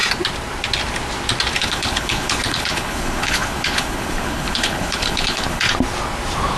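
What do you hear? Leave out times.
Typing on a computer keyboard: faint key clicks in irregular bursts.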